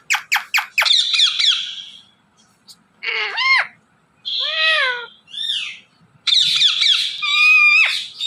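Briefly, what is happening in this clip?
Rose-ringed parakeet calling: runs of quick, high, shrill calls, a few of them swooping down and up in pitch, with short pauses between the runs.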